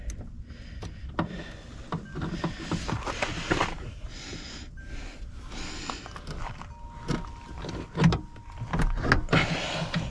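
Hand ratchet wrench clicking in short runs as a truck's rear-seat mounting bolt is worked by hand, with scattered knocks of metal on the seat bracket.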